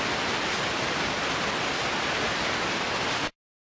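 Steady hiss of static from a blank, unrecorded stretch of VHS tape, cutting off abruptly to dead silence about three and a half seconds in.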